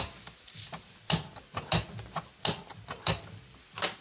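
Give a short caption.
Sharp mechanical clicks from working the controls of a Grundig Satellit 6000 receiver.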